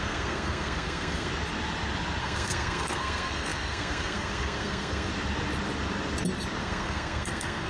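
Light metallic clinks of steel clutch plates and differential gears being handled in a Dana 80 Trac-Lok carrier, with one sharper metal clunk about two-thirds of the way through, over a steady low background noise.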